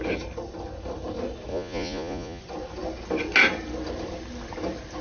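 Samosas going into oil in an aluminium kadhai, with faint frying sounds and small ticks. About three and a half seconds in, one sharp clink against the pan.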